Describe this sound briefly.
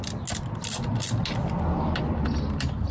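Hand socket ratchet clicking in quick runs as the bolts holding a motorcycle's rear-set footrest bracket are undone. Later it gives way to only scattered clicks and taps.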